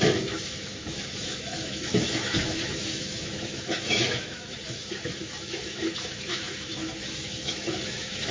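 Tap water running into a stainless-steel sink as steel pots are rinsed, with occasional clanks of the pots against the sink.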